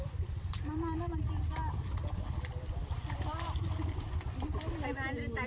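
Voices of several people talking in the background over a steady low rumble, with one sharp click about half a second in.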